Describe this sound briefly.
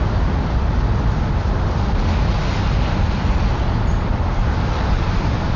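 Steady city street traffic noise, vehicles passing on rain-wet roads.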